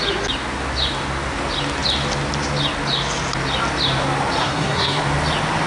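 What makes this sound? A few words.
bird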